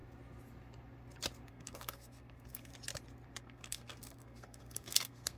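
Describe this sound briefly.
Foil wrapper of a Panini Donruss Optic football card pack crinkling and tearing open.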